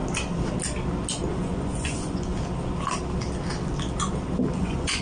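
Close-miked eating sounds: wet chewing and lip smacking on saucy pork adobo eaten by hand, heard as irregular short, sharp clicks and squelches, the loudest near the end.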